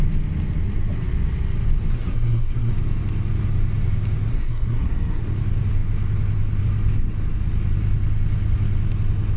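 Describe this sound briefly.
Scania OmniLink city bus heard from inside while running, a loud, steady low drone of engine and road noise.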